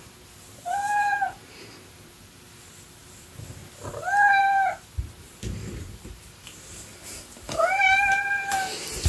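Tabby house cat meowing three times, a few seconds apart: short, even-pitched meows, the third the longest. A brief rustle near the end.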